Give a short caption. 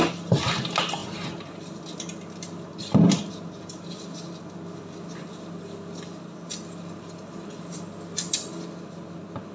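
Scattered small crackles and clicks of raw shrimp shells being peeled off by gloved hands over a plastic basin.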